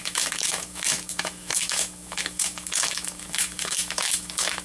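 Plastic packaging of FoodSaver vacuum-seal bags crinkling and crackling as it is handled, in irregular spurts of short crackles.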